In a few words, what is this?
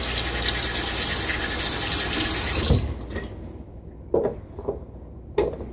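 water tap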